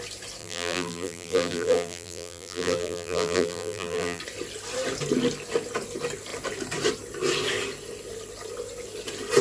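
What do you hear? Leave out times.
Bathroom sink tap running steadily into the basin and down the plughole, with irregular scrapes and clicks as a flexible wire drain unblocker is pushed and twisted down the drain to clear a blockage.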